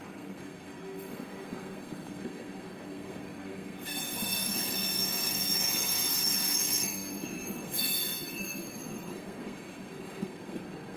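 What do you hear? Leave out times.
Freight train of open-top hopper cars rolling past with a steady rumble of wheels on rail. Three bouts of high-pitched, many-toned wheel squeal rise above it.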